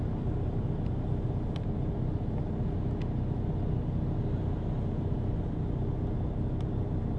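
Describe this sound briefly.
Steady low rumble of a car's running engine heard from inside the cabin, the car standing or creeping in city traffic, with a few faint, scattered ticks.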